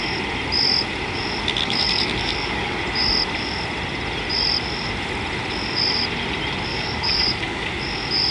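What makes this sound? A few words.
insect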